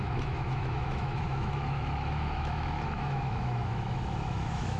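Honda CG 125's small single-cylinder four-stroke engine running steadily under way, a constant drone with no change in speed.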